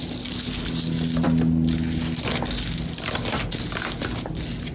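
Light, irregular crinkling and rustling of packaging, likely the plastic bag the jewelry lot came in, as pieces are handled and sorted, with a faint steady hum underneath.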